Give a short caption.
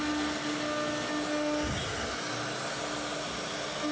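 Woodworking CNC router with its dust extraction running: a steady mechanical whine over a constant rushing of air.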